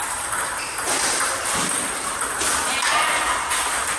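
Table tennis balls clicking off bats and the table in a fed multiball drill, with underspin feeds returned off a short-pimpled rubber. There is a sharp click every second or so.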